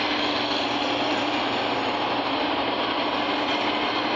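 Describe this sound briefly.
New Holland combine harvester working close by, cutting and threshing a rice crop: a loud, steady running noise of its engine and threshing machinery.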